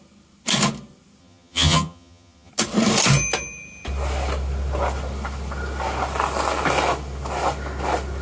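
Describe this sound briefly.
Manual portable typewriter typing about a dozen separate keystrokes at an unhurried, uneven pace.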